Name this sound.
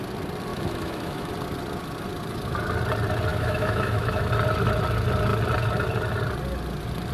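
car engine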